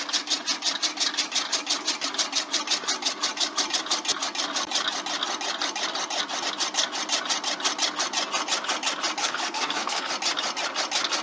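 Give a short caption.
Small electric motor driving a homemade miniature chaff cutter by belt and flywheel, running steadily with a rapid, even clatter as its blade chops green stalks.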